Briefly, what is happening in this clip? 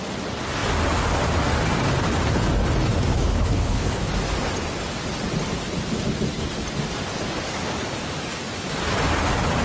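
Sea waves breaking on a shore.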